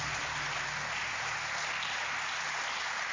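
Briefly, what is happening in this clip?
Studio audience applauding steadily.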